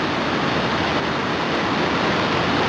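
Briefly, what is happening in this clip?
Whitewater rapids on a river, rushing loudly and steadily over rocks.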